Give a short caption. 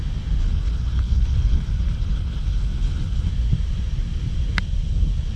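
Steady low rumble of a large waterfall close by, its heavy spray and mist blowing across the microphone.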